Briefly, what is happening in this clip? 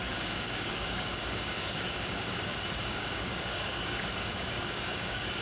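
Pot of water at a steady boil on a stovetop, heard as faint, steady bubbling.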